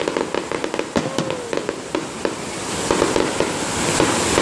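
Aerial fireworks going off: a rapid string of sharp bangs and crackles that thins out after about two and a half seconds, then a few louder bangs over a growing hiss near the end.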